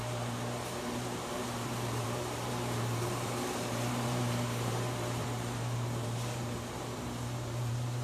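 A steady low mechanical hum with a light noisy wash behind it.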